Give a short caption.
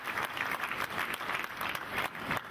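Large seated audience applauding: many hands clapping densely at an even level.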